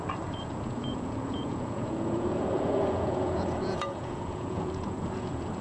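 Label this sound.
background noise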